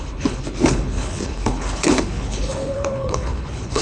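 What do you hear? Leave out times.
Cardboard phone box being cut open at its seal and its flaps folded back: scattered small clicks, scrapes and paper rustles.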